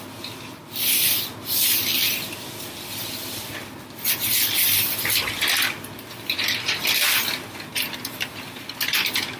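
Irregular swishing and rustling of a clothes iron sliding over greaseproof paper laid on layered plastic bags, heat-fusing the plastic into a sheet.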